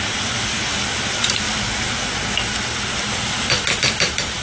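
Chicken and vegetables sizzling steadily in an aluminium pot over a gas flame, with a single sharp click partway through and a quick run of clicks and taps near the end.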